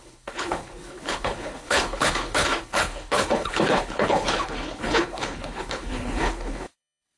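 A rapid, irregular series of sharp knocks and taps, about twenty strikes, loudest in the middle, stopping abruptly near the end.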